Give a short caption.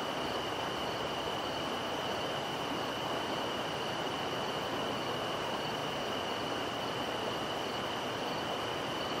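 Night-time insect chorus: a steady high-pitched insect trill with fainter, evenly pulsing chirps above it, over the even rushing of a distant river.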